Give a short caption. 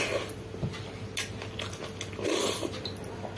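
Close-up eating sounds: chewing and small mouth clicks as pakhala (rice soaked in water) is eaten by hand.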